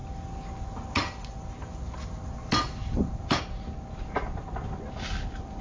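A blade chopping into a fresh coconut to open it: three sharp strikes, the last two close together.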